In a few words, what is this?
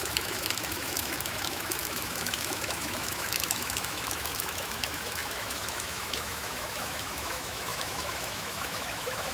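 floodwater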